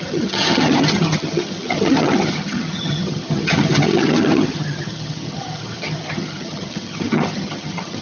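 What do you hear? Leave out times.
Domestic pigeons cooing in repeated bouts with short pauses between.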